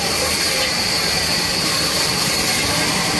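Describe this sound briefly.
Sawmill machinery running steadily.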